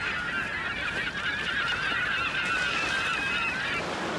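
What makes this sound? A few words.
gull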